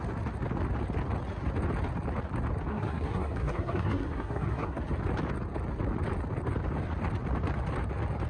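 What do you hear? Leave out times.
Wind rushing over a microphone held out of a moving passenger train's window, mixed with the steady running rumble of the coach on the rails.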